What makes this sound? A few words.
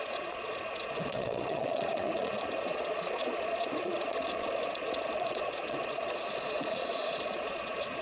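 scuba bubbles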